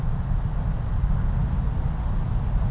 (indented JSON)
{
  "title": "Moorlinse, Berlin Buch - near the pond, ambience",
  "date": "2020-12-24 11:19:00",
  "description": "11:19 Moorlinse, Berlin Buch",
  "latitude": "52.64",
  "longitude": "13.49",
  "altitude": "50",
  "timezone": "Europe/Berlin"
}